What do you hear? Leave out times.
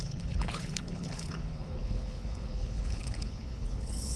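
Water sloshing and splashing beside a kayak as a small fish is reeled to the surface.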